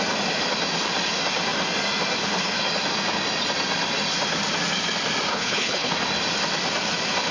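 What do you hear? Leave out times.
Union Pacific sand train of empty covered hopper cars rolling past: a loud, steady clatter of steel wheels on rail.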